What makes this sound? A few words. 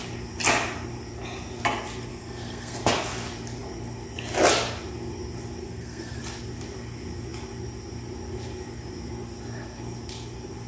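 duct tape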